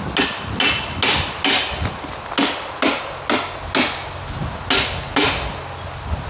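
Ten sharp hammering knocks in three runs, about two a second, as the post of an archery target is pounded into the ground.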